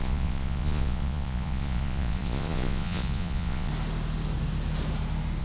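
Fire truck's pump engine running steadily under the hiss of a hose spraying water onto burning ground litter.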